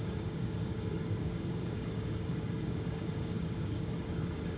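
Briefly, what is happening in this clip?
Cabin noise of a Boeing 777-200ER heard from a window seat beside its GE90 engine on approach: a steady low drone of engines and airflow with a constant hum.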